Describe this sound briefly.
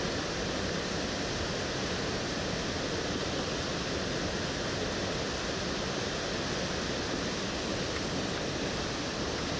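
Whitewater rapids rushing over boulders close by: a steady, unbroken roar of river water.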